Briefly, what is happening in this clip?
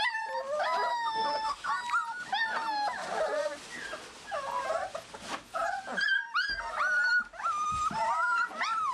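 A litter of seven-week-old Olde English Bulldogge puppies whining and whimpering together: many high, overlapping cries that waver in pitch, with a few short breaks.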